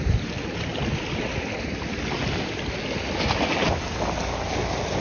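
Steady wind noise on the phone microphone with a low rumble, by open harbour water.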